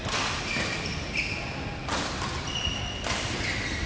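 Badminton rackets striking the shuttlecock, four sharp hits about a second or two apart, echoing in a large hall. Short high squeaks from shoes on the court floor come between the hits.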